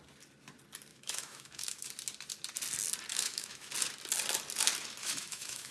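Clear plastic cover film being peeled back from the sticky face of a diamond painting canvas, crinkling and crackling. The crinkling starts about half a second in and carries on in quick, irregular crackles.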